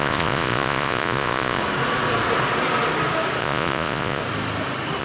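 Steady city street traffic noise, with a vehicle engine running nearby as a constant low hum.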